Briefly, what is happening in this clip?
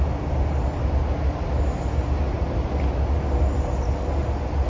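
Outdoor ambience: a steady low rumble underneath.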